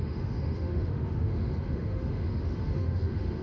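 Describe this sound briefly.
Car driving at steady speed on an open road, heard from inside the cabin: an even, low road and engine rumble that does not change.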